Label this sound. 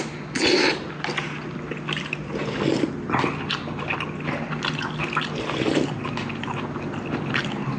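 eating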